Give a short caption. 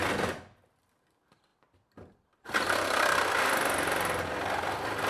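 Cordless Milwaukee Sawzall reciprocating saw cutting through the metal arm of a pickup's tow mirror. A few short starts.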